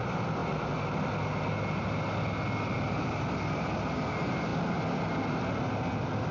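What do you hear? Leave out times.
Diesel engines of DB class 217 diesel-hydraulic locomotives running steadily as they haul a freight train past, a constant low engine hum with no pauses.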